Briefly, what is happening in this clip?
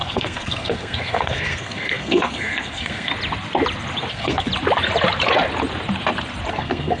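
Small waves lapping at a rocky lakeshore, with irregular sharp clicks and taps scattered over it.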